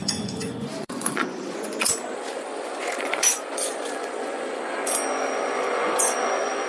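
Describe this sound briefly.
Light metallic clinks and taps of bolts and hand tools during flex plate installation on an LS engine.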